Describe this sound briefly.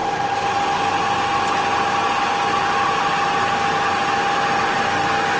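Moore jig borer spindle running steadily at about 3,500 rpm with a high, even whine while a milling cutter takes a light cut across the square end of a lock screw held in a dividing head.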